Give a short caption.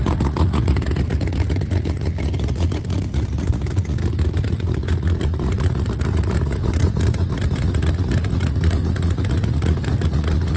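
Drag race car engines running at the starting line, a loud, steady, deep rumble.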